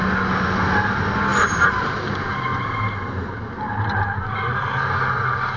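Car engine running with tyres skidding as the car drifts on a race track, heard from a camera mounted on the outside of the car. The engine note holds steady, then drops lower about a second in.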